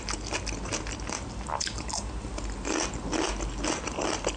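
A fresh cucumber slice being bitten and chewed close to the microphone: irregular crisp crunches, the loudest about three seconds in.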